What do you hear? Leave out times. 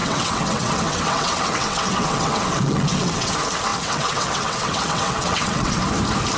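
Steady rain falling, with low rumbles of thunder swelling up several times.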